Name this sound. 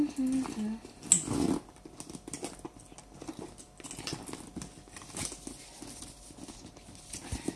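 bag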